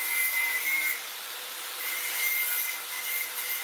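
Corded electric drill running into a PVC window sash while the tilt-and-turn hardware is being fixed. Its motor whine stops about a second in and starts again about two seconds in.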